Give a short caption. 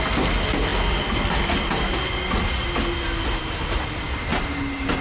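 Seibu Railway electric train rolling out across the depot's yard tracks under a low rumble, its wheels clacking irregularly over rail joints and points, with steady high-pitched tones above.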